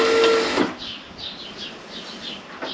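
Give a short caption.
The 1998 BMW K1100LT's electric fuel pump priming as the ignition is switched on: a click.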